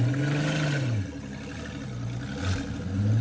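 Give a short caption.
Pagani Huayra's twin-turbo V12 revved in about six short rises and falls, the last a longer pull as the car accelerates away.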